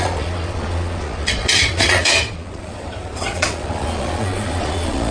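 Stainless-steel plates clinking and clattering as they are handled: a quick run of sharp clinks about a second in, then a couple of lighter ones.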